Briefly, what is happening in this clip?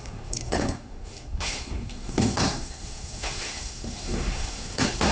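A parcel being opened by hand: plastic packaging and bubble wrap rustling and crinkling, with several short, sharp crackles.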